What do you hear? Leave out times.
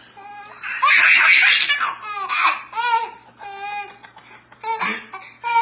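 A baby laughing in repeated short bursts.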